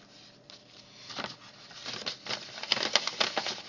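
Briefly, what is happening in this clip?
Paper rustling and crinkling as sheets of paper ephemera are handled and sorted.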